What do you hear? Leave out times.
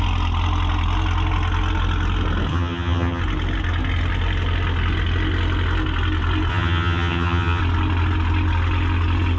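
Classic car engines running as cars roll in slowly past, a steady deep engine rumble throughout.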